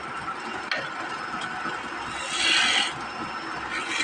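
A hand-held turning chisel cutting into a large wooden workpiece spinning on a wood lathe: a longer rasping cut about halfway through and a shorter one near the end, over the steady running noise of the lathe.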